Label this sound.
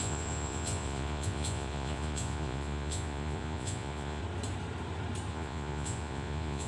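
freight train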